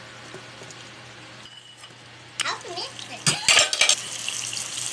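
Garlic frying in hot oil, then chopped onion knocked off a spoon into the pan: a quick run of clattering knocks of the spoon on the pan about three and a half seconds in, after which the frying hiss grows louder as the onion hits the oil.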